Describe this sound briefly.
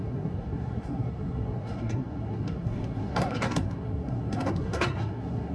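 Car assembly-line factory noise: a steady low hum with scattered sharp metallic clicks and clanks of tools and parts, coming in small clusters.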